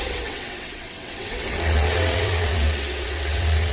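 Car engine running, with a steady low hum and hiss; about two seconds in it revs up briefly and the pitch rises and falls back.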